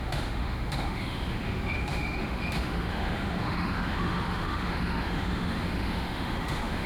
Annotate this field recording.
In the train station platform, Train arrives and leaves